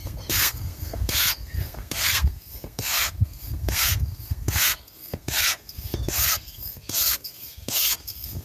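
High-pressure hand pump filling a PCP air rifle: steady up-and-down strokes, each one a hiss of air, a little more than one stroke a second.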